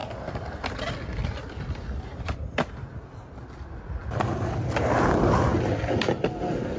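Skateboard wheels rolling on concrete, with several sharp clacks of the board, the loudest about two and a half seconds in. The rolling grows louder past the middle.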